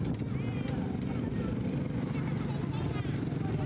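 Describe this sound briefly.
Motorcycle engines running steadily as riders pass, with people's voices talking over them.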